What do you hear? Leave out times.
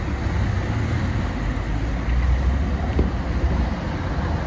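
Steady outdoor street noise, a low rumble of traffic and wind.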